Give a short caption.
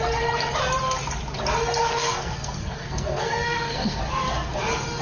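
Water trickling from a small distillation still's outlet and running from a pipe into a plastic basin, with chickens clucking in the background.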